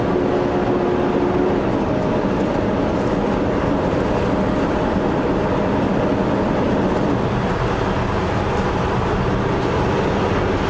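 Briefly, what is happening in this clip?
A semi truck's engine drones steadily under continuous road and tyre noise while the truck cruises on the highway.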